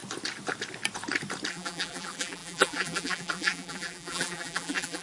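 A dog lapping milk from a plastic bowl: faint, quick wet clicks of the tongue, several a second, with no pause.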